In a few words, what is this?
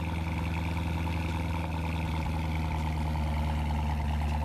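car engine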